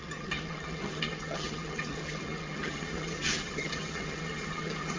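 Chicken wings frying in oil in a pan under a glass lid: a quiet, steady sizzle with a few small pops, over a steady low hum.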